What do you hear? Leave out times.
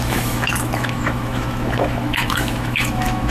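A man chewing a mouthful of steak Quesalupa, a chalupa with a soft, gummy cheese-infused shell: quiet wet mouth clicks and soft crunches.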